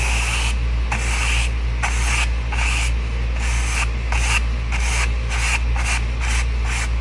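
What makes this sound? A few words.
paintbrush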